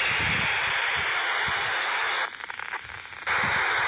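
FM static hissing from the speaker of a Polmar DB-4 handheld radio tuned to the ISS amateur repeater's downlink, with no voice coming through. The hiss cuts out for about a second near the middle, then returns.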